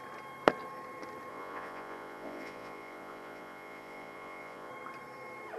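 Homemade CNC hot-wire foam cutter running on its stepper motor drive: a steady high whine of several tones, with one sharp click about half a second in. Near the end the whine briefly drops in pitch and recovers.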